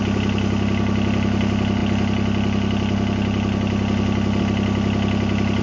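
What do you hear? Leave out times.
Diesel engine of a Yanmar tracked machine idling steadily, a constant low drone with an even pulse.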